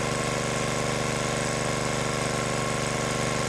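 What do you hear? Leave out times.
Motor-driven water pump running steadily at constant speed, sucking water out of a pond.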